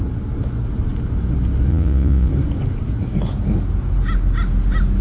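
A dog lapping whipped cream (a Puppuccino) from a small paper cup, over the low steady rumble of a car. About four seconds in come three quick, high chirps in a row.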